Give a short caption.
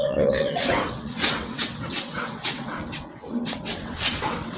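Two dogs playing.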